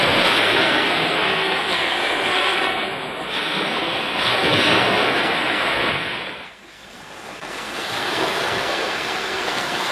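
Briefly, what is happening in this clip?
Ocean surf.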